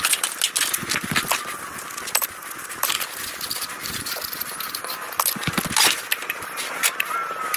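Scattered light clinks and knocks of small aluminium parts and tools being picked up and set down on a steel welding table, with a few sharper taps among them.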